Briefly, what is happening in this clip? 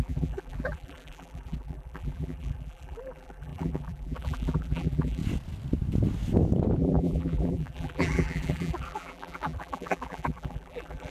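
Golden retriever sliding and rolling through snow.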